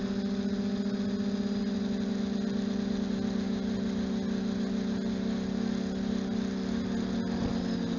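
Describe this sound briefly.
RC aircraft's motors and propellers running steadily, heard through the onboard camera.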